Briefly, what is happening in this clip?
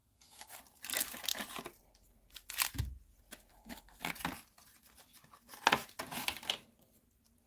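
Cardboard-and-plastic blister packaging of a Pokémon card product being torn and crinkled open by hand, in several short bursts of tearing.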